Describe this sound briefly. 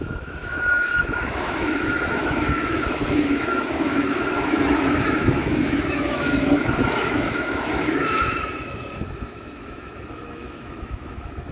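A passenger train running past on the tracks close by.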